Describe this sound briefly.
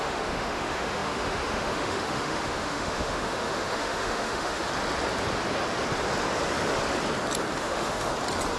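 Shallow surf washing in over a sand beach.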